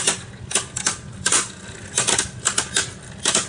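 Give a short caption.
Two spinning Beyblade Burst tops, Caynox and Cognite, clashing over and over in a plastic stadium.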